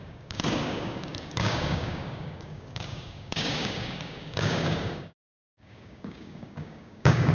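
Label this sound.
volleyball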